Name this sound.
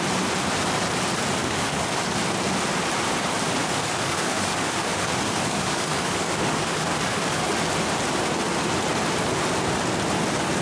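rain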